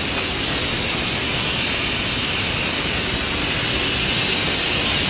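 Electric pressure cooker venting steam through its pressure-release valve: a steady, high hiss as the built-up pressure is let off after cooking.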